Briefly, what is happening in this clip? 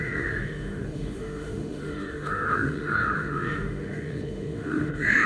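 Crows cawing faintly in short harsh calls, a few at a time, over a faint steady hum.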